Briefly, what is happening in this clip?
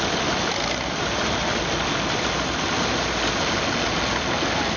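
Ford farm tractor's engine running hard and steady under load as it pulls a weight-transfer sled.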